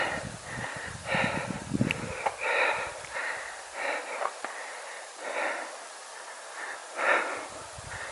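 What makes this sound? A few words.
breathing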